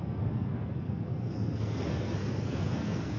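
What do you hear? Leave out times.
Loud, steady rush of wind buffeting a camera microphone during wingsuit freefall flight.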